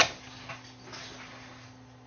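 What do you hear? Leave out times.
NAD 5320 CD player's disc mechanism clicking and rattling in irregular bursts while it tries to read a disc, over a steady low hum. It is the sign of the player mistracking, a fault the owner traces to interference from his nearby AM transmitter.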